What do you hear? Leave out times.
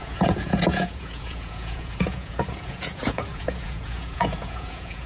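Split firewood logs knocking and clattering against each other as they are laid one at a time into a grill's firebox.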